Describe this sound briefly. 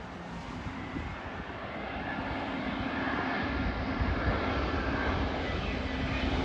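Airbus A350-900 jetliner landing, its Rolls-Royce Trent XWB turbofans making a broad roar.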